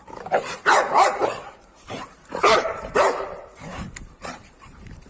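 Dogs barking in a string of short, harsh barks, the loudest about one and two and a half seconds in.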